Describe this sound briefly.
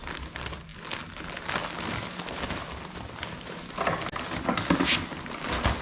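Plastic bag of topsoil crinkling and rustling as it is worked at by hand to get it open without a knife, with scattered sharper crackles.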